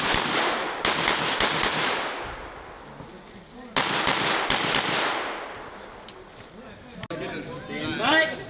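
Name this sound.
pistol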